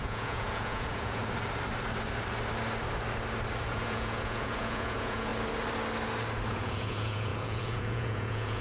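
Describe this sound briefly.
Big farm tractor's diesel engine running steadily under load while pulling a plow.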